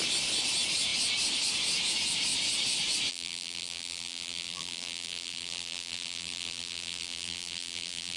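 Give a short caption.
Steady, high-pitched chorus of insects, an even shrill with a rapid fine pulse, with a few faint rustles and clicks of handling now and then.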